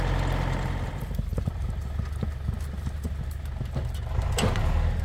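Case tractor engine running low, its drone dropping back after about a second. Irregular crunching and snapping of snow and twigs follows, two or three times a second, with one louder sharp crack or clank about four seconds in.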